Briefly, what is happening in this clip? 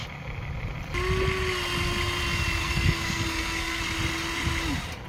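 Small electric motors of a radio-controlled toy excavator whining as its tracks climb it onto a toy truck's flatbed trailer.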